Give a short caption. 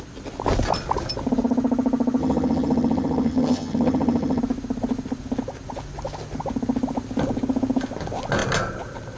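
Guinea pigs in paper bedding and hay.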